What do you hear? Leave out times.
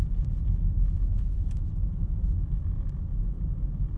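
A loud, steady low rumble, broken by two abrupt cuts.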